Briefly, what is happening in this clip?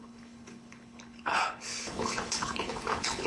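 Close-miked wet eating sounds from a sauce-soaked bakso aci (tapioca meatball) in spicy broth.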